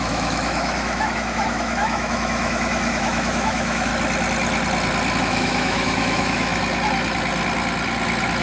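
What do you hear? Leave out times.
Crawler bulldozer's diesel engine running steadily while the dozer works, pushing soil with its blade.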